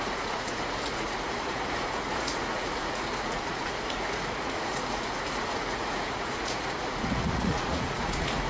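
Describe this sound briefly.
Heavy rain drumming steadily on a metal roof.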